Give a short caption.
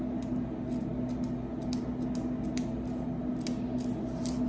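Long fingernails scratching and picking at a flaky, dandruff-covered scalp through natural hair.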